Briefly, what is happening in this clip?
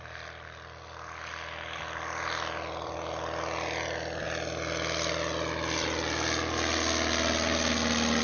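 Van's RV-6A single-engine propeller plane droning at climb power just after takeoff. It grows steadily louder from faint to loud as it comes closer overhead.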